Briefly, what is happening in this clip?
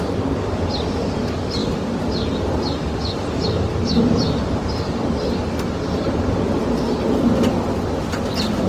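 Birds calling.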